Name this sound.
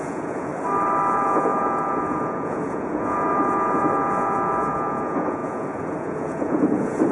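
train horn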